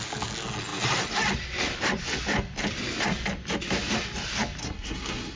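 Cordless drill briefly running, driving a small self-tapping screw into the Jeep's plastic roll-bar trim, with a thin high motor whine. After it stops, the screw is turned the rest of the way by hand in a series of short irregular strokes, about two a second.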